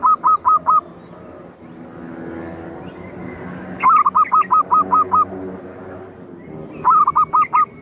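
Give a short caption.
Zebra dove (perkutut) calling: five bursts of quick staccato cooing notes. The first two runs have seven or eight notes each, and the later ones three or four.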